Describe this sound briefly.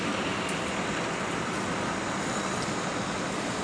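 Steady outdoor road-traffic noise with a few faint sharp ticks.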